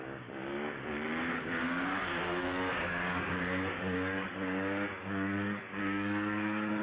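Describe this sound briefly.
Motorcycle engine accelerating hard through the gears at speed, loud. The pitch climbs in each gear and dips briefly at each of several upshifts.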